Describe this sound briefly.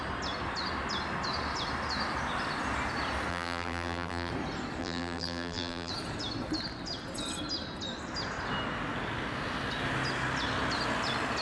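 City street sound of traffic and trams running past, with birds chirping throughout.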